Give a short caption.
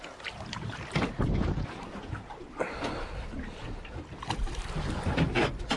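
Wind buffeting the microphone and water slapping against a small boat's hull.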